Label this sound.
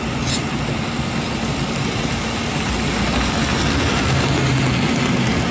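model train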